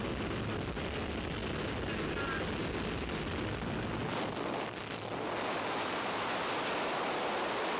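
Wind rushing through the open door of a small jump plane over the engine's hum. About halfway through the engine's low hum drops away, leaving a steady rush of wind on the microphone as the skydivers leave the plane.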